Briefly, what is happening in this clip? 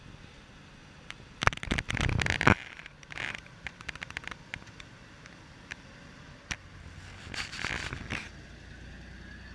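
Toyota Land Cruiser crawling over a dirt trail: irregular bursts of crackling and scraping from tyres on dirt, leaves and stones.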